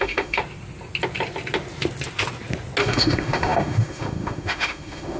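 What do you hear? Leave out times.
Light, irregular clicks and taps of hands handling things at a computer desk and keyboard.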